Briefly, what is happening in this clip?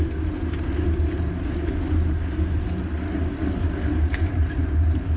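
Steady low rumble of riding.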